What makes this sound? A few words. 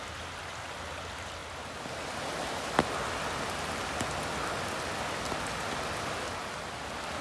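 creek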